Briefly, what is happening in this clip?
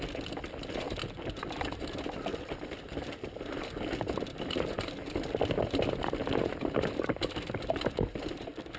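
Mountain bike rolling over rocky singletrack: a steady rattle of tyres on stones and the bike jolting.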